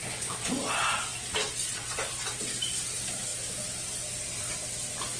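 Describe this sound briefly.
Bathroom sink tap running steadily into the basin, with splashing as hands scoop water to wash the face.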